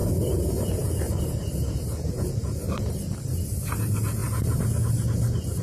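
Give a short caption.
Low, uneven rumbling and rubbing noise on the microphone, with a steady high hiss above it.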